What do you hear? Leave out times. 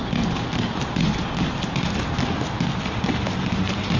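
Quick barefoot footsteps on rubber gym mats during agility-ladder scissor-step drills: an irregular patter of taps and soft thuds.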